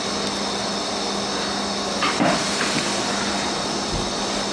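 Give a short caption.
A baby's doorway jumper knocking and clicking as the infant bounces in it on a tile floor: a few scattered knocks.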